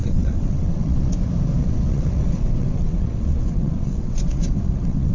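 Car cabin noise while driving: a steady low rumble of tyres and engine heard from inside the car, with a few brief faint ticks.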